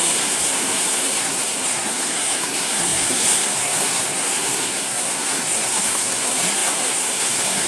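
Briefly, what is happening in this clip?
Small Baltic Sea waves lapping and splashing against the boulders of a stone breakwater.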